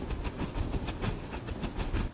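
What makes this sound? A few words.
paintbrush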